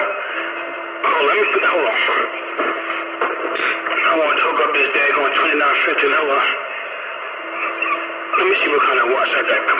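Voices coming over a two-way radio channel, thin-sounding and garbled so the words can't be made out, with a steady faint tone running underneath. The voices pause briefly about half a second in and again near the end.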